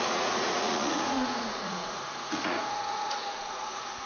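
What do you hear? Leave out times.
Shop vacuum running loudly with its hose at the cut, over a milling machine's end mill grinding through a solid-state drive's circuit board and chips.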